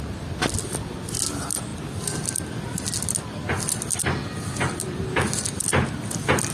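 A nylon cast net being handled and picked through by hand: irregular rustling and crinkling of the mesh with scattered small sharp clicks.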